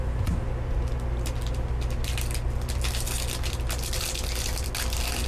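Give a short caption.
Foil wrapper of a baseball card pack crinkling as it is handled and torn open.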